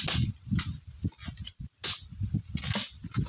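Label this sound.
knocking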